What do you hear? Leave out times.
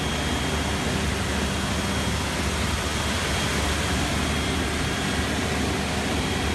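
Steady drone of a single-engine light aircraft's engine and propeller in level cruise, heard from inside the cockpit, with a constant low hum.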